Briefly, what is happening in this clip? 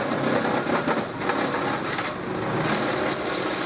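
FBC CIP 10 wood chipper with a 13 hp Honda petrol engine running while branches are fed in.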